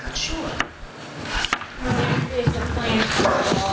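Indistinct voices talking at a meeting table, with two sharp knocks in the first two seconds.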